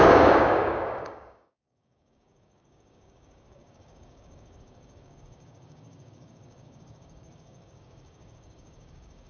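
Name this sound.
cricket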